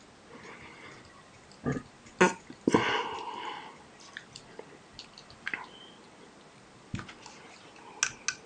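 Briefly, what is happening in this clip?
Small handling sounds of fly tying at a vise: scattered faint clicks and rustles from the tools, bobbin and silk thread.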